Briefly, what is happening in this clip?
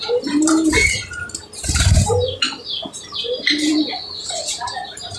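Caged white Java sparrows giving short high chirps and clicks while they feed at a tub of soft egg food, with wing flutters.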